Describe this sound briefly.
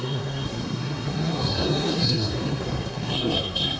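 Busy street traffic heard from a moving bicycle: vehicle engines running.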